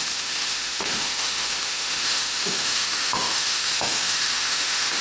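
Potato strips and onion frying in oil in a frying pan, sizzling steadily while being stirred with a wooden spatula, which knocks against the pan a few times.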